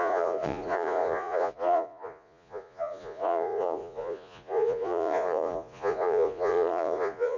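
Hunting hounds baying over and over in loud, bending calls with short gaps, the bay of hounds holding a treed mountain lion.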